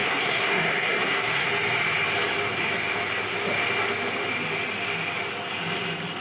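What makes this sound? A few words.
coffee grinder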